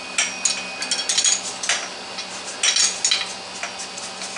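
Light metallic clinks of a 7 mm wrench on the small fasteners of a discone antenna as they are snugged up by hand, a few single ticks and short quick clusters.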